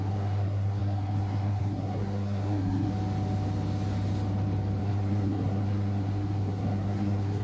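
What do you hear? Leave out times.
A train horn holds one steady note.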